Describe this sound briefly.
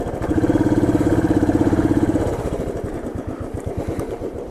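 Motorcycle engine running with a rapid, even beat.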